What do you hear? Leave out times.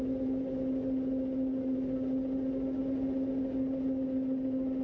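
Forage-harvesting machinery running steadily.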